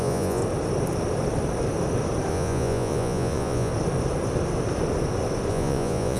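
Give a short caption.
SOTO ST-330 gas single burner burning at full flame with an electric fan blowing on it: a steady rushing noise of flame and moving air. The burner has no windscreen, and the flame is buffeted by the draft.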